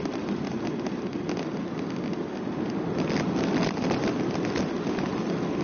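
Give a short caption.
Steady road and wind rumble from riding a bicycle through city streets.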